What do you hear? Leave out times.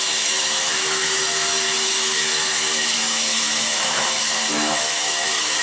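Electric walk-behind floor scraper running steadily, its front blade scraping stuck-on rubber carpet backing off a concrete floor. A loud, steady motor hum runs throughout.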